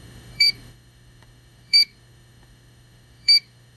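Barcode scanner beeping three times, short high beeps about a second and a half apart, each one an item being scanned.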